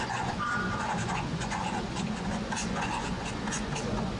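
Pen writing on ruled notebook paper: faint, quick, irregular scratching strokes of handwriting.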